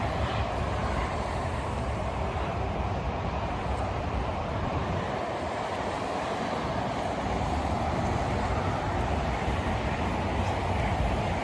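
Steady road traffic noise: a low rumble and hiss with no distinct events.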